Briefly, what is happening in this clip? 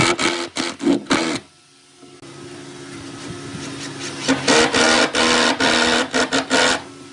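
Cordless impact driver driving screws into pine, in three bursts of rapid hammering with short pauses between.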